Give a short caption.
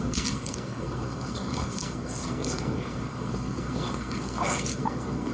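Close-miked eating of noodles with a fork.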